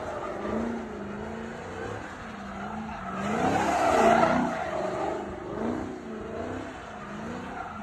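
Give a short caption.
Dodge Charger V8 revving hard while spinning donuts, tyres squealing.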